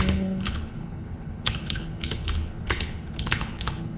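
Computer keyboard typing: keys clicking in irregular short runs, with a pause of about a second near the start.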